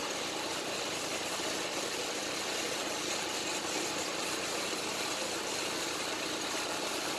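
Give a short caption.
Steady, unbroken hiss of a compressed-air paint spray gun, with the air compressor feeding it running underneath.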